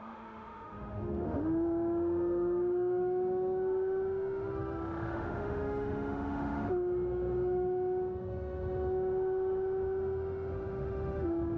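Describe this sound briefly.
Porsche GT3 naturally aspirated 4.0-litre flat-six revving hard: its pitch climbs and drops sharply several times at the gear changes.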